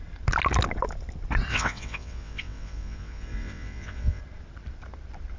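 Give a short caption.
Water sloshing and gurgling around a camera at and just below the surface, with scattered muffled knocks and clicks underwater.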